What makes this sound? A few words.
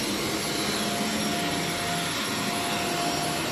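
carpet extractor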